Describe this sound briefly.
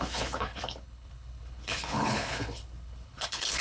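Diamond painting kit contents being handled: irregular crinkling and rustling of a plastic-wrapped bundle of drill bags, mixed with light clicks and taps of small plastic tools.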